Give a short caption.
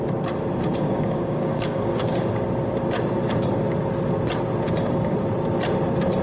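Automated assembly-line machinery running: a steady mechanical hum with a couple of held tones, overlaid by frequent, irregular sharp clicks of the mechanism.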